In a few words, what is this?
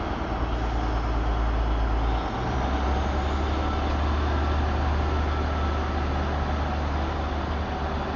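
diesel train engine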